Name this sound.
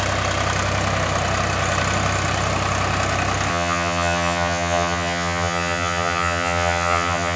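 tractor engine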